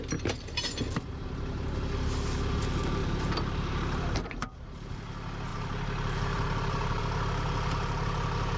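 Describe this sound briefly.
Heavy-duty tow truck engine idling steadily beside the microphone.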